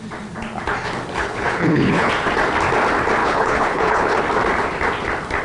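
Audience applauding: scattered claps that build within about two seconds into full, dense applause.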